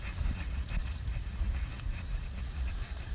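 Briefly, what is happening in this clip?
Wind buffeting the camera microphone with surf breaking and washing up the beach.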